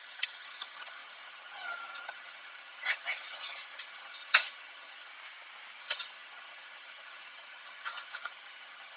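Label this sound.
cat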